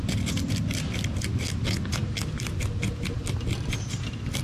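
Handheld fish scaler scraping scales off a bluegill, a rapid run of short, scratchy strokes at several a second as the scales come loose, with one sharper click near the end.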